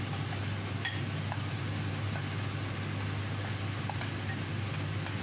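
A steady low hum and hiss runs throughout, with a few faint light ticks as chopped onions are scraped from a bowl into a pan with a wooden spoon.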